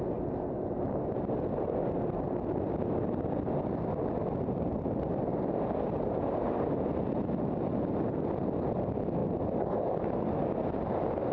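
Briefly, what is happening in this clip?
Wind buffeting a helmet-mounted camera's microphone while skiing downhill: a steady, loud, low rushing noise.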